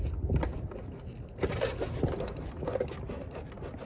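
Thin protective plastic film being peeled off a vacuum cleaner's base plate: faint crinkling and tearing crackles, with a few sharper crackles spread through.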